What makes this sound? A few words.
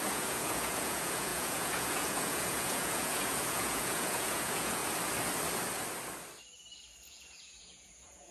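rain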